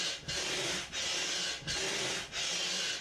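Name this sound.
hand pump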